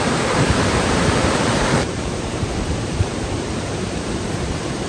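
Mountain stream water running, a steady rush that drops abruptly to a softer level about one and a half seconds in.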